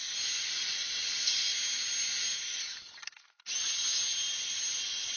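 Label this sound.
electric blower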